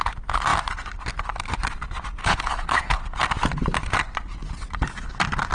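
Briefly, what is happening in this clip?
Plastic toy cutting fruit handled and pulled apart.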